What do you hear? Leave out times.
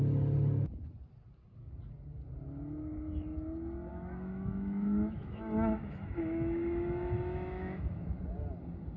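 Rally cars at full throttle on a gravel stage, engines revving and climbing in pitch through the gears as they come past, in three separate runs.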